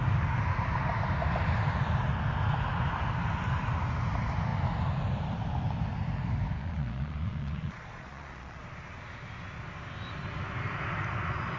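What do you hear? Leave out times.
Jet airliner passing under power, a deep rumble under a broad roar with a high whine that falls in pitch.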